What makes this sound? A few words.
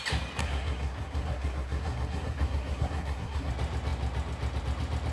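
motorcycle engine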